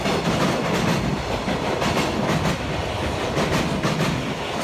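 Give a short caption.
Electric-hauled freight container train passing close by.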